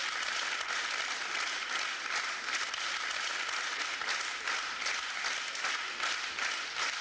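Studio audience applauding: dense, steady clapping from a large crowd, welcoming performers onto the stage.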